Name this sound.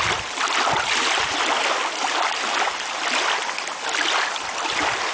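water waves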